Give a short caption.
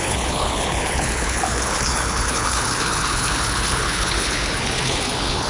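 Gentle rain falling on forest leaves, a steady hiss of many small drops.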